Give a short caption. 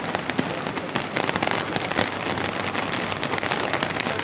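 Steady rain pattering and dripping, with many close, sharp drop ticks over a constant hiss.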